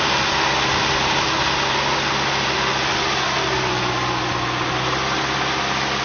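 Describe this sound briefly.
Kubota tractor's diesel engine running steadily as it drags an implement through a flooded rice paddy.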